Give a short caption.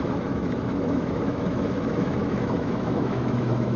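Class 08 diesel shunter's English Electric six-cylinder engine running steadily as the locomotive moves along the track, a low even drone.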